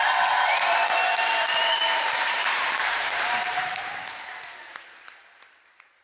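Concert audience applauding and cheering, with some gliding whoops over the dense clapping. It fades out steadily until it is gone about five and a half seconds in.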